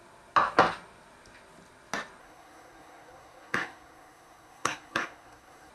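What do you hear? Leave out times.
A kitchen utensil knocking sharply against a dish, about seven irregular taps, some in quick pairs, as salted cucumbers are spooned into a layered salad.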